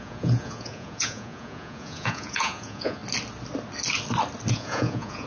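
Close-up eating sounds of a person chewing a mouthful of rice and curry: faint, irregular wet clicks and smacks, roughly two a second, mixed with the soft squish of fingers pressing rice on the plate.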